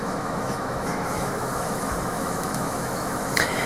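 A steady rumbling noise with no speech, and one short click near the end.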